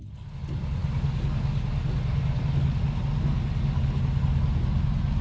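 Chevrolet LS2 6.0-litre V8 in a 1940 Ford coupe restomod idling with a steady low exhaust rumble. The sound fades in over the first second.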